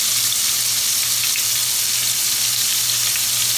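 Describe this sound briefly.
Battered shrimp deep-frying in hot oil in a cast-iron skillet: a steady sizzle with fine crackling.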